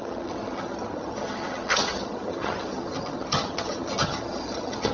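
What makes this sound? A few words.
chisel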